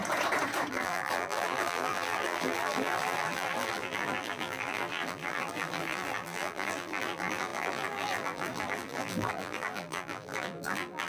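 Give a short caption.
A roomful of students applauding.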